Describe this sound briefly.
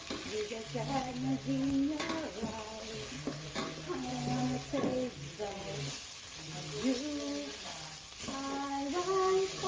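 Pork pieces frying in a stainless steel pot with a steady sizzle, while a metal spoon stirs and scrapes against the pot with scattered clicks.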